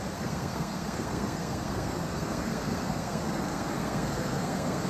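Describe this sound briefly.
Mountain stream rushing over boulders and small cascades.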